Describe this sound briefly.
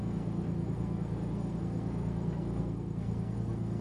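A fishing boat's engine runs steadily under way, a low even drone under the rush of water from the wake.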